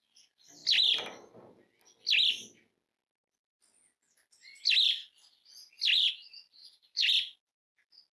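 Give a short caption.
Asian pied starling (jalak suren) giving a loud, harsh call over and over.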